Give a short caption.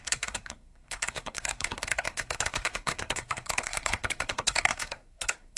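Fast typing on a Dell AT101 keyboard with click-modded Alps SKCM Black switches.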